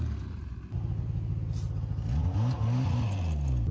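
Snowmobile engine under load, revving up and down several times as the sled pushes through snow, with a brief dip in engine sound about a second in.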